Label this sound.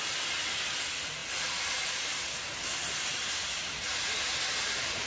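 steam locomotive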